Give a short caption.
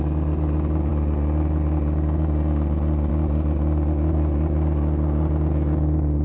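Suzuki-based Pro Street drag motorcycle engine idling loudly and steadily at an even pitch.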